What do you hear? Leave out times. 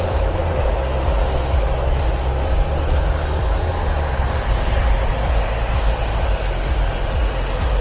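Airbus A320neo jet engines running, a steady, even roar with a deep rumble underneath and a high hiss above.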